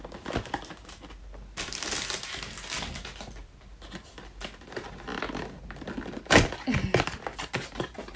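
A cardboard perfume box being handled and opened: rustling packaging with scattered knocks and clicks, the loudest a sharp knock about two-thirds of the way through.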